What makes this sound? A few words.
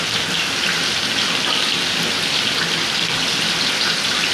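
frying fish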